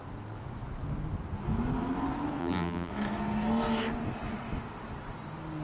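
A vehicle engine passing close by: its pitch rises for about a second, then holds steady before fading, with a brief hiss twice in the middle. Wind rumbles on the microphone throughout.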